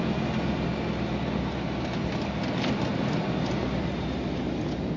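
Jeep CJ's swapped-in GM LS1 V8 running steadily under light throttle at low speed, heard from the open cabin with tyre noise from a gravel road. Its note is clean and even after the tune that leaned out its very rich fuel mixture.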